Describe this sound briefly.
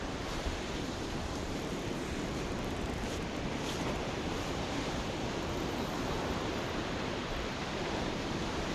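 Sea surf breaking and washing up a sand-and-pebble beach.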